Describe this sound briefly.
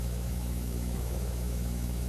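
Steady low electrical hum: an unchanging drone of low tones with nothing else over it.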